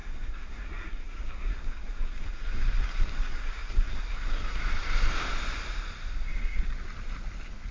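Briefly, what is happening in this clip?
Small ocean surf washing onto the beach in slow swells, under a steady rumble of wind on the microphone.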